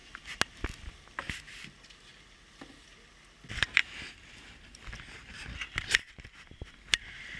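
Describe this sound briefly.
Irregular knocks and scuffs of a rope ladder's wooden rungs against a steel ship's hull as a person climbs it, with rustling of clothing and gear.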